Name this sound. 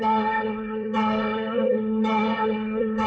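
church bell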